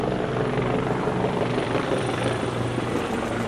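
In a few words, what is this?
engine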